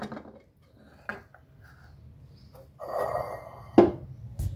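A few faint clicks and knocks of kitchen utensils around an iron tawa, with a brief soft rustle about three seconds in.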